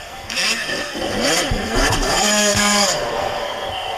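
Suzuki RM 85 two-stroke motocross engine revving under throttle, its pitch climbing and falling several times. It is held at high revs for about a second in the middle, then drops away.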